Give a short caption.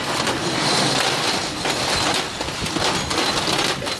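Constant clatter of metal concealed cabinet hinges being handled on a factory floor, many small clinks and knocks overlapping.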